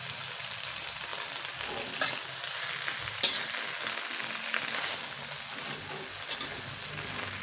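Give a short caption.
Water spinach and red chillies sizzling in a wok as they are stir-fried.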